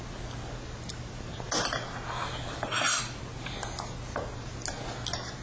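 A metal spoon clicking against a stainless steel cup as a child eats from it: a sharp click about two seconds in, a few faint ticks, and another click near the end, with a short breathy mouth sound in between.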